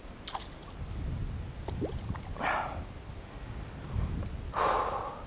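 Hooked juvenile tarpon splashing at the surface beside a landing net, with two short splashes about two and a half seconds in and again near the end, the second louder, and a few faint knocks early on.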